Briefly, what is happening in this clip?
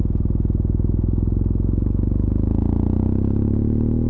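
BMW R1200GS LC Adventure's boxer-twin engine running on the ride down the pass, its pitch dropping and rising again several times as the rider slows and accelerates. A few brief knocks occur along the way.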